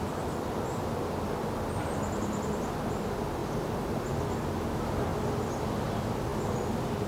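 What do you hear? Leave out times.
Steady outdoor ambience: a constant low rumbling hum with faint, short high chirps scattered throughout.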